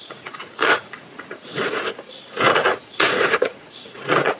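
Several short clicks and rustles from hands working the plastic needles and yarn of a Sentro 48 circular knitting machine, one sharp click about a second in and a cluster of handling noises near the middle.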